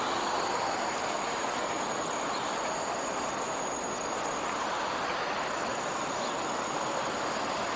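Steady hiss with a thin, high-pitched whine over it; the whine drops out for a moment about four and a half seconds in.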